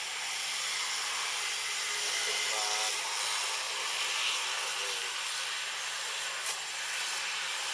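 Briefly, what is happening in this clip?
Steady outdoor hiss of forest ambience.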